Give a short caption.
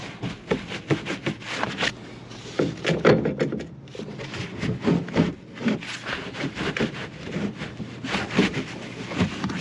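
Irregular knocks, clinks and scrapes of hand work on a pickup's front suspension, as the strut assembly is shifted into its mount and its top-mount nuts are started by hand. A steady low hum runs underneath.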